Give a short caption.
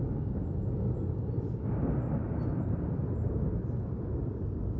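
Thunder.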